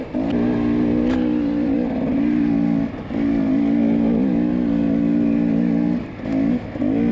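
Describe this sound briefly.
Off-road motorcycle engine running under constantly changing throttle, its pitch rising and falling, with brief dips in loudness several times.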